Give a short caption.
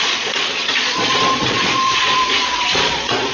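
Tomatoes and greens sizzling in a hot steel kadai, stirred with a steel spoon that clicks and scrapes against the pan many times.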